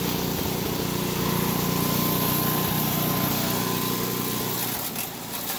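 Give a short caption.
Mighty Mac wood chipper driven by a 7 hp Briggs & Stratton single-cylinder engine, running steadily on its freshly rebuilt carburettor.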